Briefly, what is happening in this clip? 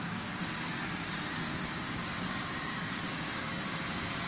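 Aérospatiale Gazelle helicopter's Turbomeca Astazou IIIA turboshaft running on the ground during startup: a steady high-pitched turbine whine over a rushing noise.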